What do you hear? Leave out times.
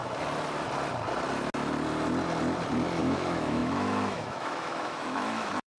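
Yamaha YFZ450R quad's single-cylinder four-stroke engine running steadily.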